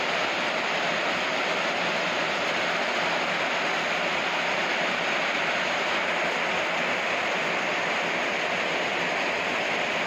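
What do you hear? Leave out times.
Heavy rain falling steadily on corrugated metal roofs and streaming off the eaves into a flooded yard.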